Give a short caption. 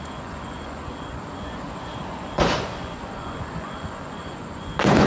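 Two aerial firework shells bursting.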